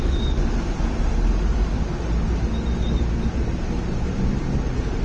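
A vehicle pushing through deep floodwater: a steady low rumble with the rush of churned water breaking alongside.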